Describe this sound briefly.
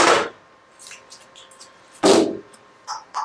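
A rod holder tube being handled against a plywood test board with hole-saw holes: a few short scrapes and knocks.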